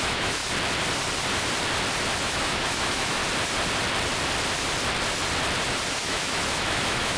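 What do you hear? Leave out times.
TV static: a steady, even hiss of white noise with faint crackles here and there, the sound of a television that has lost its signal.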